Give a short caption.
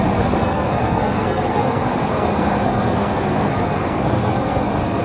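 Boat engine running steadily under the noise of water along the hull.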